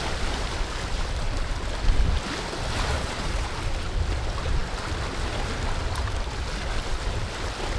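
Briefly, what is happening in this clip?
Wind buffeting the microphone in gusts, over small lake waves lapping against a rock ledge.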